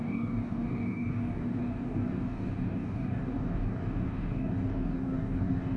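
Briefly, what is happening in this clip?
Pilatus PC-12's Pratt & Whitney PT6A-67P turboprop spooling up during its engine start just after light-off, heard from inside the cockpit. A steady rumble with tones slowly rising in pitch as the starter and combustion accelerate the gas generator and the propeller begins to turn.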